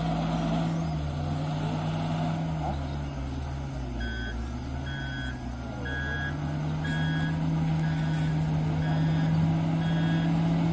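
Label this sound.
construction machine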